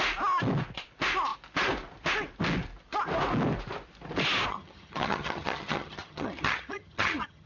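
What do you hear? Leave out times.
Kung fu film fight soundtrack: rapid volleys of dubbed punch and block impact effects, with short shouts between them.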